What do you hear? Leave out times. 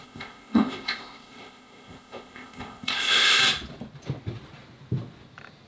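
An LED video light panel and its stand being handled and adjusted.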